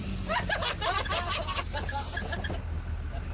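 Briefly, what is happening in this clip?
Steady low rumble of a small truck driving along, heard from its open back tray.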